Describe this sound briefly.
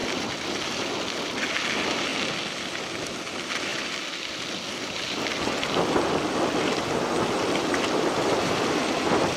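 Wind buffeting the microphone of a camera on a moving mountain bike, over the crunch of tyres rolling on a gravel dirt road. It grows louder.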